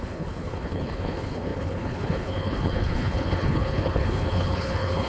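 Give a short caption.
HŽ 2063 series diesel locomotive running under load as it hauls past, a steady low engine drone.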